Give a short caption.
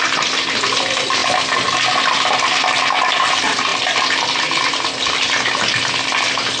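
Flour-and-masala-coated chicken pieces deep-frying in hot oil in a wide kadai: a dense, steady sizzle full of fine crackles, as a wire spider skimmer stirs and turns the pieces.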